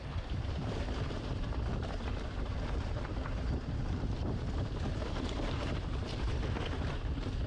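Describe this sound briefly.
Wind rushing over the microphone of a mountain bike's action camera, a heavy steady rumble, with scattered knocks and rattles from the bike as it rides downhill over rough ground.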